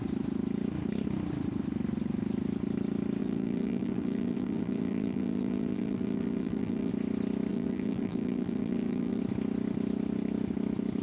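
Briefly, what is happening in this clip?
Small engine driving a rope hoist winch at a mine shaft, running steadily at an even speed.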